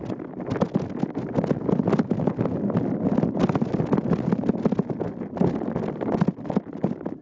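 Mountain bike rolling over a bumpy trail: a steady rumble of tyre noise with dense, irregular rattling knocks from the frame and the camera mount, easing briefly just before the end.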